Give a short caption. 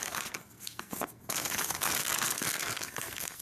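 Plastic packaging pouch crinkling as a hand rummages inside it and pulls items out. It comes in three spells, with two short pauses.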